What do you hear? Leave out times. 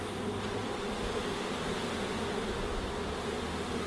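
Steady hum of a mass of honeybees buzzing as they are shaken from a box into an open hive.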